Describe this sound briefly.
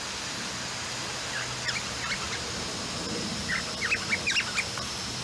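Cockatiels giving short chirps over the steady hiss of a water shower.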